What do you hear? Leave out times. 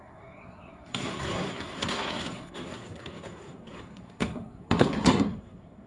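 Lumps of forge coal clinking and crunching as a hot steel piece is buried in the fire to anneal, with sharp clicks of metal over a low steady hum.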